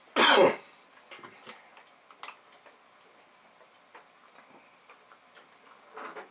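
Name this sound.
cough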